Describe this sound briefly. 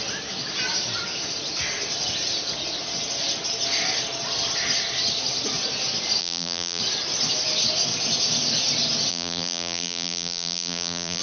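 Steady, high-pitched din of many caged birds chirping, squealing and squawking together.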